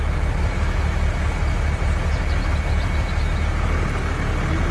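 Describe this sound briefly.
A truck engine running steadily.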